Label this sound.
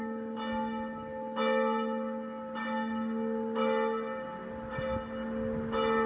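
church bell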